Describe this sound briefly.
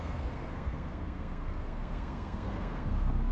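Road traffic on a city street.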